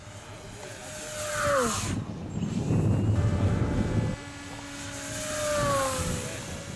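RC model plane's motor and propeller whining as the plane makes two fast passes, the pitch dropping each time it goes by. A burst of low wind rumble on the microphone sits between the passes and cuts off abruptly.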